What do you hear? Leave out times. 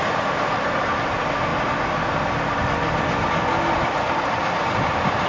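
A steady rushing noise with a faint high hum in it.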